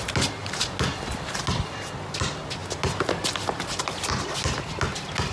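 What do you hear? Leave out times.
Basketball being dribbled on concrete.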